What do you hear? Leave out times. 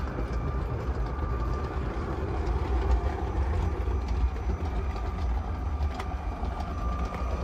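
LEGO City passenger train (set 60337) running on plastic LEGO track.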